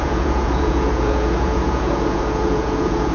the city, the country & me: april 19, 2011
19 April 2011, ~01:00